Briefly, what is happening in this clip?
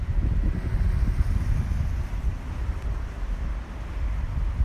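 Wind rumbling and buffeting on the microphone over road traffic on a wet street.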